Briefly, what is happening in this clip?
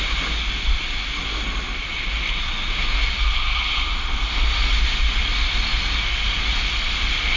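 Snowboard sliding and carving on hard-packed groomed snow, a continuous scraping hiss that swells and eases several times as the board turns. Low wind rumble on the action camera's microphone runs underneath.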